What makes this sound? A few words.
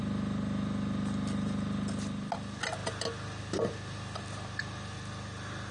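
water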